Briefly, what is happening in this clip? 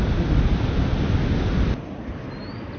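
Large ocean waves breaking, a steady rushing wash of surf with wind buffeting the microphone and rumbling in the lows.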